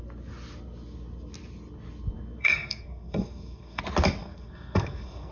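A few short, sharp plastic clicks and taps from the dishwasher door's detergent dispenser being handled, the loudest a single snap a little under two and a half seconds in.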